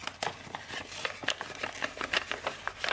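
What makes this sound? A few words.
paper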